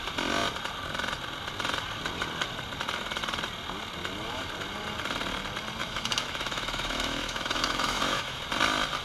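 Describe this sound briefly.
Dirt bike engine heard from on the bike, running continuously under load over rough ground, its revs rising and falling with the throttle.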